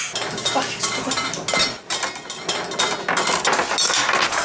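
Kitchen utensils and dishes clattering: a rapid, uneven run of clinks and knocks.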